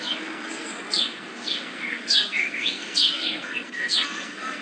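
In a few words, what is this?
birds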